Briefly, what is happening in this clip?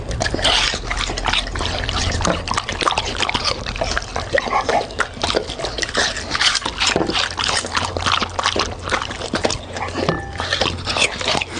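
A Labrador and a golden retriever eating watermelon close to the microphone: a continuous run of wet crunching, chewing and slurping of juice.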